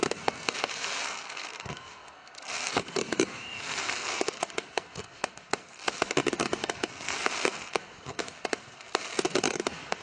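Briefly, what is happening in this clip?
Aerial fireworks shells bursting in a continuous barrage.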